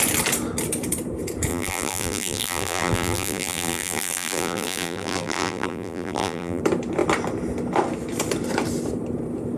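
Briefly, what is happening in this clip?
Plastic wrapping crinkling and a plastic Mini Brands capsule ball clicking as it is unwrapped and pulled open by hand, in irregular bursts of crackles with short pauses between.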